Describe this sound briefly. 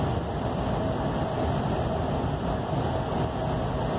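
Iwata Supernova spray gun hissing as it lays clear coat, with two brief breaks where the trigger is let off.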